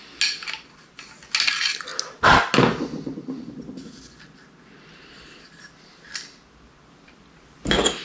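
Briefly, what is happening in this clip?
Metal carburetor body and small parts being handled on a tabletop.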